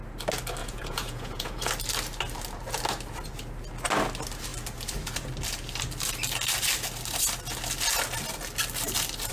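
Foil trading-card pack wrapper being handled and torn open by hand. There is crackly crinkling throughout, one sharp loud rip about three and a half seconds in, and denser crinkling of the foil a couple of seconds later.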